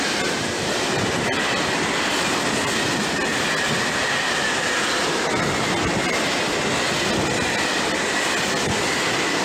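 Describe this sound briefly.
Freight train of covered hopper wagons passing close by, wheels clattering over the rail joints.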